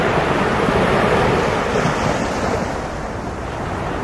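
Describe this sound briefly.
Strong surf breaking on a sandy beach.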